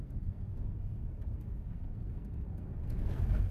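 Inside the cabin of a Toyota 4Runner driving a washboard gravel road: a steady low rumble from the tyres and suspension, swelling louder briefly near the end.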